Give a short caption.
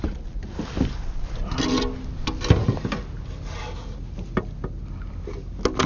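Steady low wind rumble on the microphone, with scattered knocks, clicks and rubbing as a small bass is handled and pressed onto a plastic fish-measuring board in a kayak.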